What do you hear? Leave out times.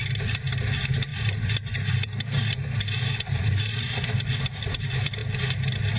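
Ford off-road race truck running at speed over a dirt course, heard from inside the cab: a steady engine drone mixed with constant rattling and clatter from the chassis over the rough ground.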